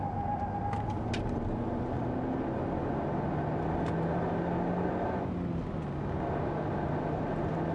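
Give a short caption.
Mazda 3 MPS turbocharged 2.3-litre four-cylinder engine heard from inside the cabin while driven on track. Its note rises under acceleration and drops several times as the driver lifts or changes gear, over steady road and wind noise.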